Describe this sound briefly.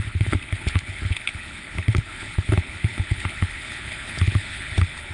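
Snowboard sliding through powder snow.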